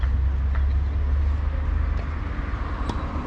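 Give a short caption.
Outdoor tennis-court ambience.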